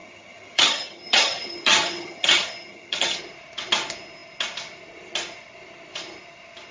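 A metal spinning top knocking against a glass mirror surface as it winds down: about a dozen hard clacks that start about half a second in, loud at first, then softer and further apart, the first few with a brief metallic ring.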